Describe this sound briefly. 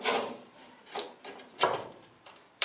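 Irregular metallic knocks and scrapes as a steel closing panel is shifted into place and clamped with locking pliers on a classic Mini's sill.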